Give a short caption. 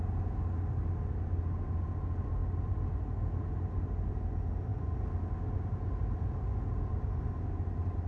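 Car cruising at motorway speed, heard from inside: a steady low rumble of tyres and engine with a faint, even whine on top.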